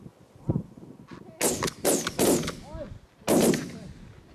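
About five shotgun shots in quick succession, each with a short echo tail, fired at geese coming into the decoys, with geese honking between the shots.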